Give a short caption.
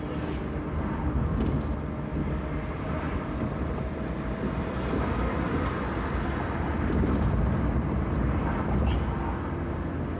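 Car driving through city traffic, a steady low engine and road rumble throughout.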